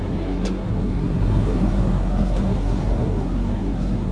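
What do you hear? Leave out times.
Steady engine and road noise inside a truck cab at highway speed.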